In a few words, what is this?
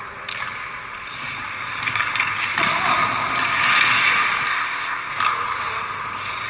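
ice skates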